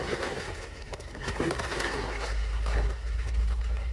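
Large live fish splashing and thrashing in shallow water as a basketful is tipped into a holding tank, with many short, sharp splashes.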